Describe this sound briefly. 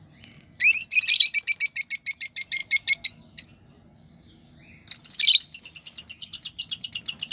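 Budgerigars chattering in repeated bursts of fast, trilled notes.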